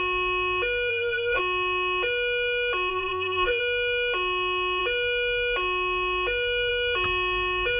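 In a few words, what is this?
ambulance siren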